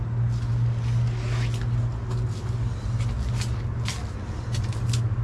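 A steady low mechanical hum, with scattered light clicks and rustles over it.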